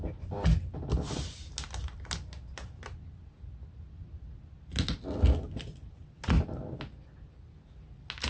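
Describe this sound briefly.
Bookbinding awl punching holes through the layered paper and card of a handmade journal's spine, with scattered sharp clicks and taps and bits of paper crinkling between quiet stretches.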